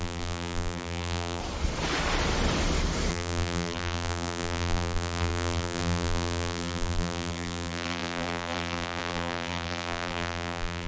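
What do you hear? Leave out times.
Liquid nitrogen spraying and venting from a ruptured tanker.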